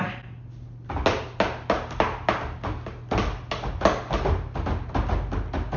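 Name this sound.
tapping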